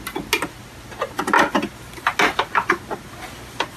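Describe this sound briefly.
Scattered light clicks and taps as tweezers and fingers handle the thread and fabric at a sewing machine's needle plate and presser foot.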